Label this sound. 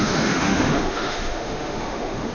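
ocean surf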